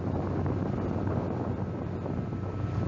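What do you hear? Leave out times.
Motorboat running at speed.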